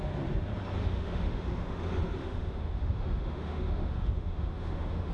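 Wind buffeting the microphone: a steady, fairly loud low rumble with no distinct events.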